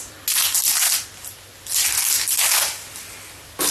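Plastic packaging and craft supplies rustling and crinkling as they are handled in a box, in a few short bursts.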